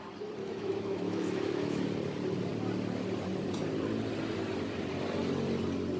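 A motorcycle engine running, growing louder about half a second in and easing off a little near the end.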